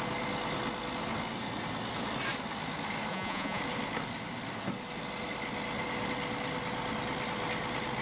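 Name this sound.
truck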